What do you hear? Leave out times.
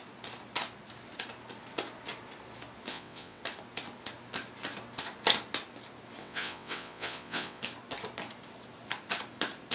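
A deck of tarot cards being shuffled by hand: a long run of small irregular clicks and flicks of card edges.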